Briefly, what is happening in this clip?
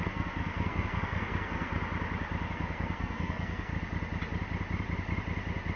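Honda Africa Twin CRF1000L's parallel-twin engine idling steadily.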